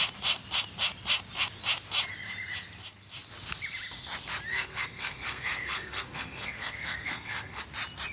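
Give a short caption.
Outdoor woodland ambience.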